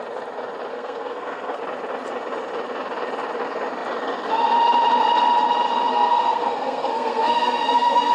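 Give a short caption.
GWR Castle class four-cylinder 4-6-0 steam locomotive 5043 Earl of Mount Edgcumbe running through a station at speed.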